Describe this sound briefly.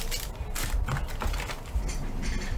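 Plastic shrink-wrap being torn and crinkled on sealed trading-card boxes, with cardboard boxes handled and set down: an irregular scatter of crackles and light knocks.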